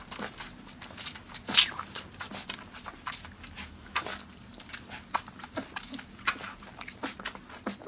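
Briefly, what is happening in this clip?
A puppy suckling milk from a baby bottle: faint, irregular wet sucking and smacking clicks.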